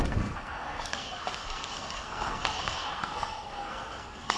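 Running footsteps through dry leaf litter that stop about half a second in, then scattered light clicks and faint distant voices.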